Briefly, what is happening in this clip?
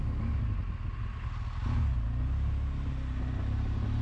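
Motorcycle engine running at low speed in a steady low note.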